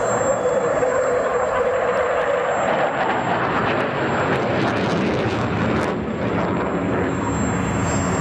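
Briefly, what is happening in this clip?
Jet noise from the JF-17 Thunder's Klimov RD-93 afterburning turbofan as the fighter flies display maneuvers overhead: a loud, continuous rushing sound.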